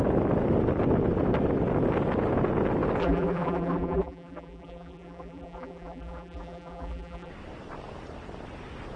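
Strong wind buffeting the camera microphone as a loud, low, steady rush, which drops off suddenly about four seconds in to a much fainter wind hiss with a few light ticks.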